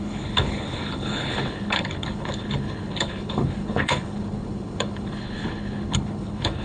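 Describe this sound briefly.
Irregular light clicks and taps of fingers handling a flat ribbon cable against the sheet-metal chassis and circuit board of a car's DVD entertainment unit, over a faint steady hum.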